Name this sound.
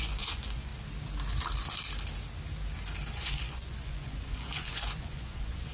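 sequins in slime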